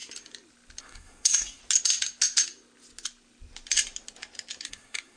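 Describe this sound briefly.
Steel parts of a Bauer .25 ACP pistol (a Baby Browning copy) clicking and scraping together as the slide is fitted back onto the frame and lined up: irregular light metallic clicks with a bright ring, in two busier clusters.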